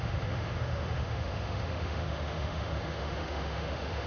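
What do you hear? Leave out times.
Cummins 6.7-litre inline-six turbo diesel idling with a steady low rumble.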